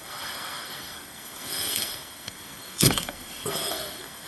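A plastic wiring-harness connector being pried open with a flat screwdriver: its cover snaps off with one sharp click about three seconds in, followed by a smaller click. Faint soft handling noise before it.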